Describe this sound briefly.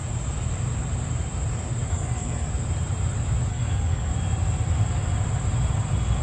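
Distant Gulfstream IV business jet on its takeoff roll, its twin Rolls-Royce Tay turbofans giving a steady low rumble.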